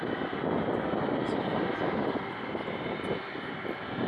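Airbus Beluga XL's twin Rolls-Royce Trent 700 turbofans running at taxi power, a steady jet rumble with a fluctuating rush.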